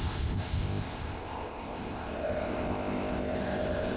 Soundscapes > Urban
A tram passing the recorder in a roundabout. The sound of the tram can be heard. Recorded on a Samsung Galaxy A54 5G. The recording was made during a windy and rainy afternoon in Tampere.
city, passing, tram